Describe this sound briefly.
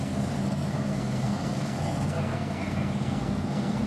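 Drag-racing dragster engine running loud.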